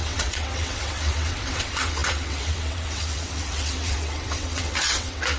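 Clicks from a stainless-steel pressure cooker's pressure-regulator knob and lid-handle lock being worked by hand: two pairs of light clicks, then the loudest click about five seconds in and one more just after, over a steady low hum.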